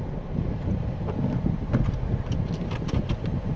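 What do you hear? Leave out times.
Car cabin noise from inside a Dodge sedan rolling slowly on wet pavement: a steady low rumble of engine and tyres, with scattered irregular light ticks.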